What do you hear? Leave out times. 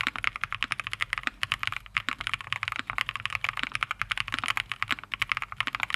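Fast, continuous typing on a Fried Head 丹鹤 80 gasket-mount mechanical keyboard with factory-lubed 68 g BP Studio OS switches and GMK keycaps.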